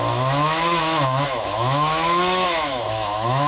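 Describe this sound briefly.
Sawmill saw cutting through a trembesi (rain tree) log, the machine's pitch rising and falling as the load on the cut changes.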